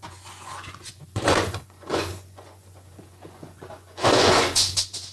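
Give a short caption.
Plastic packaging being handled: several short rustles and light knocks of plastic trays as accessories are lifted out.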